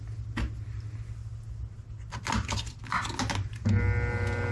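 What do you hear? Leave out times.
Milling machine drilling into an aluminium block.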